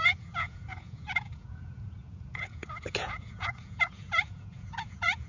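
A wild turkey yelping call: a series of short yelps, about three notes a second, in three runs with short pauses between.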